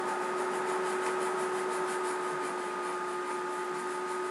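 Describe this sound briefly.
Steady room tone.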